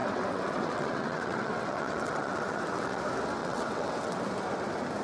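Steady running noise of a model diesel train passing close by on the layout, over the constant background chatter of a busy exhibition hall.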